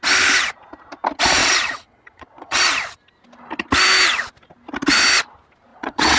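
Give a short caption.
Cordless Makita drill-driver backing out Phillips screws from an electric unicycle's plastic shell panels: about a dozen short whirring bursts, one or two per screw.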